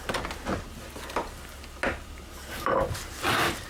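A few separate sharp knocks and light clatters, like wooden things or tools being handled, with a short rustle near the end.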